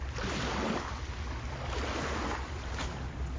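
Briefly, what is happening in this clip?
Wind buffeting the microphone.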